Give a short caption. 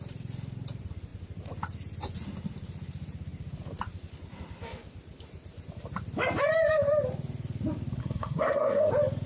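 Black pig eating wet feed from a bowl: irregular wet slurping and chewing clicks over a steady low hum.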